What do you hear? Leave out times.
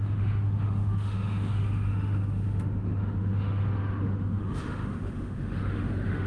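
Steady low wind rumble buffeting the microphone.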